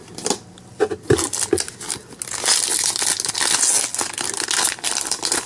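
Foil Pokémon booster-pack wrapper crinkling and tearing open. A few light clicks come first, and the crinkling is densest in the second half.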